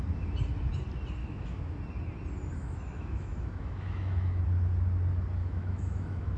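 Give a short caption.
Outdoor ambience.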